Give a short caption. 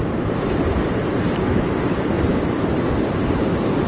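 Steady rush of flowing creek water.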